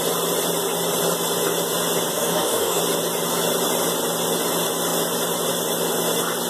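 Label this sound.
running water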